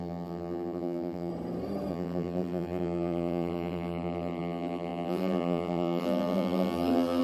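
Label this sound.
RC engine sound module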